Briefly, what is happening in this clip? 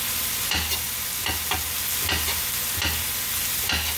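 A knife slicing a patola (silk squash) into rounds on a cutting board, each cut landing as a sharp knock, over the steady sizzle of ground pork, onion and squash frying in a pan.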